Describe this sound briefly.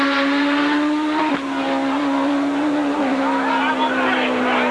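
Drag-racing motorcycle launching off the line and running down the strip.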